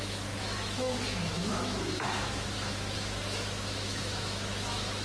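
Aquarium heater being placed into a glass fish tank: a single sharp click about two seconds in, over a steady low hum.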